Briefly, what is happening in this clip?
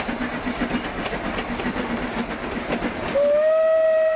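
Isle of Man Railway No. 12 Hutchinson, a Beyer Peacock 2-4-0 tank steam locomotive, working a passenger train.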